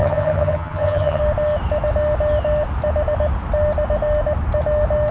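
Morse code (CW) sidetone from a portable HF transceiver being keyed: a clean, mid-pitched beep switched on and off in dots and dashes, in several groups with short gaps, as the operator transmits to another station.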